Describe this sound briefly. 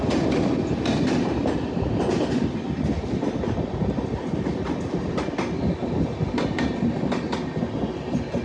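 Suburban local train running at speed, heard from its open doorway, with an express train running alongside on the next track. The wheels clatter over rail joints and points above a steady loud rumble.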